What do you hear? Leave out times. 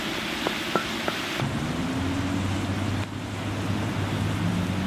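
Ground beef and chopped onions sizzling steadily in a discada.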